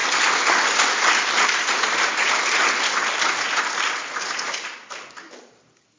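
Audience applauding, a dense clatter of many hands clapping at the close of a talk, dying away about four and a half to five and a half seconds in.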